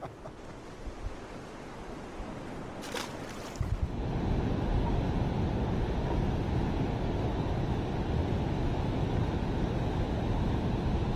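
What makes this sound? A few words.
wind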